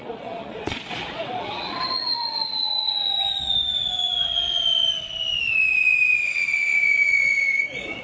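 A pole-mounted firework fountain whistling: one loud, shrill whistle sets in about one and a half seconds in and slowly falls in pitch until it cuts off at the end, with a fainter lower whistle alongside for part of the time. A single sharp crack comes about half a second in, as the device lights.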